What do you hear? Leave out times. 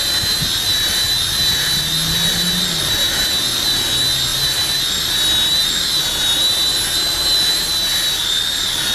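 Handheld electric power tool spinning a foam polishing pad, buffing compound into a car's sanded clear coat.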